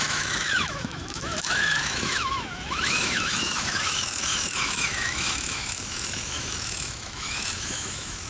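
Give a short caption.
Traxxas Summit RC truck's brushed 775 electric motor and gearbox whining, the pitch rising and falling over and over as the throttle is worked on and off.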